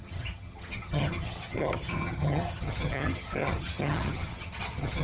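Piglets grunting in short calls that come about every half second from about a second in, over a steady low rumble.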